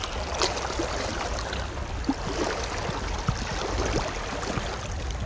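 Sea water washing gently against shoreline rocks: a steady hiss with a few faint small splashes.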